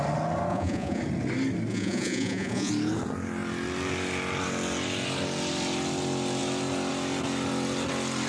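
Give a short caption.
Nissan Patrol 4x4 engine revving hard as it claws up a soft sand dune.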